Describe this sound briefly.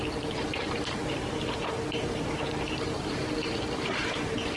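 Close-miked wet mouth sounds of noodles being chewed.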